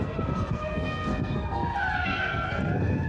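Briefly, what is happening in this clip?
A siren wailing.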